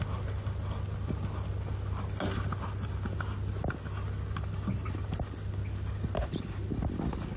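Horse's hooves on a sand arena, heard as a few scattered, irregular knocks rather than an even beat, the sharpest about two and a half seconds in, over a steady low hum.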